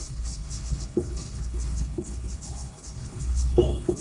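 Marker pen writing on a whiteboard, faint: light scratchy strokes with a few soft taps as the tip meets the board.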